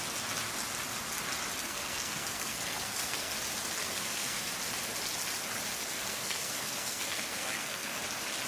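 Steady heavy rain falling on a paved street and rooftops: an even hiss dotted with the ticks of single drops.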